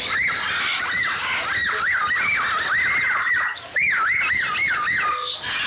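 Birds calling: a rapid series of whistled notes that rise and fall, about three a second through the middle of the clip, over a busy background of chirping birds.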